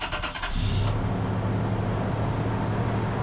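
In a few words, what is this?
truck engine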